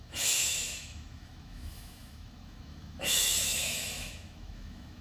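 A woman's forceful exhales, two of them about three seconds apart, breathing out with the effort at the top of each single-leg tuck sit-up.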